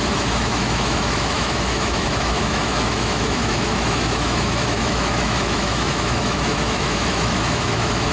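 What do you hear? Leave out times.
Superior Sidetrac 700 touch-free car wash running, a loud, steady rush of spraying water or drying air over the car.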